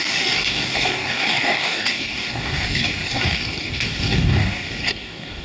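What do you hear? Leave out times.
Water splashing and sloshing in a continuous rush.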